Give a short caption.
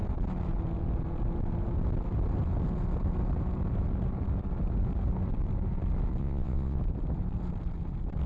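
Triumph TR4A's four-cylinder engine running hard at racing speed, heard from the open cockpit. The engine note rises and falls several times through gear changes and corners, over a constant low rumble of wind and road noise.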